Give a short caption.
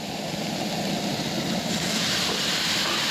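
Asparagus sizzling in a hot cast-iron skillet on a camp stove, a steady hiss.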